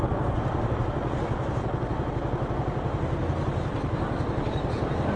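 Motorcycle engine running steadily at low speed in traffic, under a constant rush of road and wind noise.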